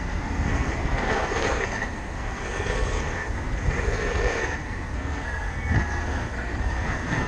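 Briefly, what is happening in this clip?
Large urethane inline skate wheels (three 110 mm wheels per NN Sumo frame) rolling over rough city asphalt, giving a steady gritty rumble, with wind buffeting the hand-held camera's microphone.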